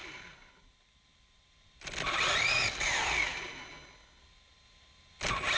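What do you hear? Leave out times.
Electric RC car's motor whining up in pitch in bursts of throttle, with tyre and road rumble, picked up by a camera riding on the car. Three short bursts come first.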